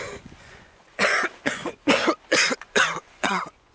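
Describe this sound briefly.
A wounded woman coughing: one cough.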